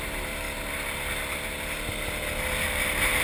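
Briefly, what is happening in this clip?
Outboard motor of an inflatable boat running steadily, with wind and water noise.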